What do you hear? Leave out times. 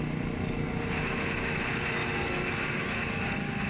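Group of sport motorcycles riding at highway speed: engines running together under a steady rush of wind noise over a helmet-mounted microphone.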